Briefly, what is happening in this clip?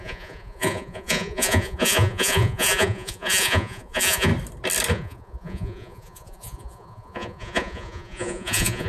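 Hand ratchet clicking in several short runs, with pauses between them, as fasteners going into plastic are tightened.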